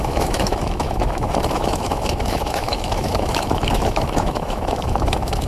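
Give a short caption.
Mountain bike rolling over a rough, rocky trail: a continuous rumble of tyres on stone with frequent clicks and rattles from rocks and the bike.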